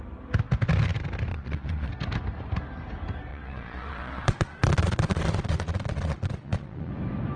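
Fireworks going off in quick succession: a rapid string of sharp bangs and crackles starts about half a second in. The loudest cluster of bangs comes about four and a half seconds in, followed by another dense run of about two seconds.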